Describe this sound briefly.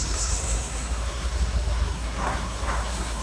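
Small birds calling.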